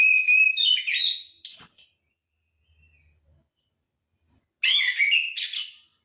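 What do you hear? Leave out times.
Chestnut-capped thrush (anis kembang) singing two short phrases of quick, varied whistled notes.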